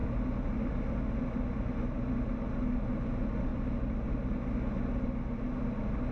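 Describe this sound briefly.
Cessna 152's four-cylinder piston engine and propeller droning steadily, heard from inside the cockpit in flight.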